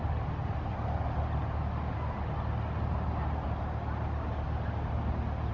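Steady outdoor background noise: a constant low rumble under an even hiss, with no distinct events.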